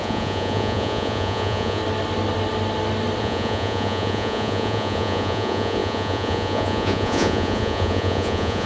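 2012 SMW traction elevator car travelling: a steady low motor hum with a faint steady whine, easing off near the end, and a couple of light clicks near the end.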